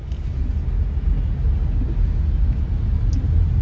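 Low, steady rumble inside a car's cabin.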